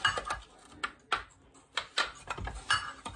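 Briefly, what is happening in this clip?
Metal measuring cup clinking and tapping against a mixing bowl as sugar is scooped and emptied into it.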